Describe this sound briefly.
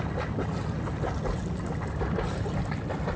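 River water lapping and splashing right at the microphone, with many quick splashes from a swimmer nearby.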